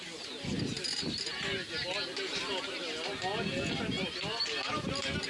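Indistinct voices of players and spectators calling and talking across a football pitch, too distant to make out, with a few sharp clicks.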